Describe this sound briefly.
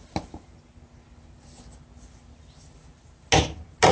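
Hammer striking an anchor set in a hole drilled through a wooden stud wall's bottom plate, driving it into the concrete slab.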